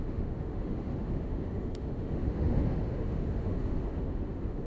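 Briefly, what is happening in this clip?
Wind rushing over the microphone of a camera on a tandem paraglider in flight.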